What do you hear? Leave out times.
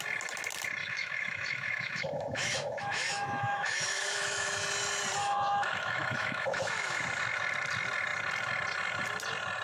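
A toy RC excavator's small electric motors and gearboxes whine steadily as it swings its boom round and lifts its bucket.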